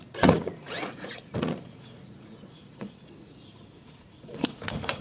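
Rear hatch of a Smart car being unlatched and opened: a series of sharp latch clicks and clunks with a squeak, a group in the first two seconds and another group near the end.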